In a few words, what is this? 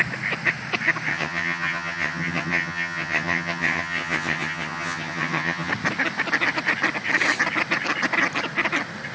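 duck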